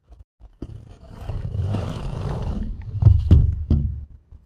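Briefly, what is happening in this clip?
Wind and handling noise on an action camera's microphone.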